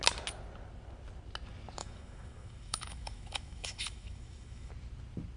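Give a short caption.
Handling noise from reassembling a metal airsoft HPA engine: a few sharp clicks and light knocks of metal parts.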